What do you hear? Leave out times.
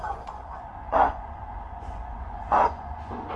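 Steam-locomotive sound from the Zimo MS sound decoder in an O gauge Hudswell Clarke industrial tank engine model, playing through its small onboard speaker.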